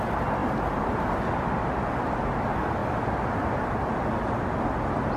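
Steady drone of distant city traffic, an even rumbling hiss with no distinct events.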